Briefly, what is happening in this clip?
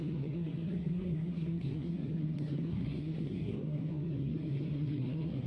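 Several racing motorcycles revving on a dirt grasstrack course, their engine notes rising and falling as riders accelerate and back off, often overlapping and crossing in pitch.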